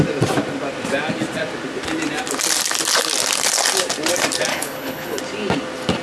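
Wrapper of a 2015 Panini Valor football card pack crinkling and tearing open. The crackle is loudest for about a second and a half in the middle, with quieter rustling and handling of the wrapper before and after.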